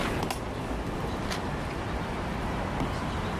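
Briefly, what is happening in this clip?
Steady city street traffic noise, vehicles running on a rain-wet road.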